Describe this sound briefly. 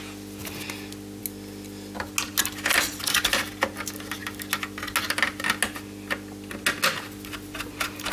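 Irregular clicks, taps and light rattles of a circuit board, cable connectors and a screwdriver being handled and fitted in a sheet-metal receiver chassis, with a faint steady hum underneath.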